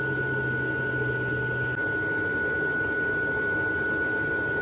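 Steady whirr of an electric blower fan keeping a large inflatable decoration up, with a constant high whine over it; a lower hum drops out about two seconds in.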